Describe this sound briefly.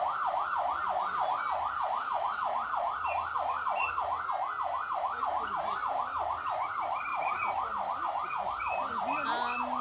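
Police pickup truck's siren in rapid yelp mode.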